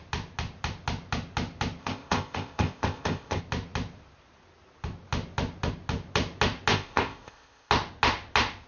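Hammer tapping a nail into a plywood board: quick light taps about four a second, a short pause, another run of taps, then two harder blows near the end.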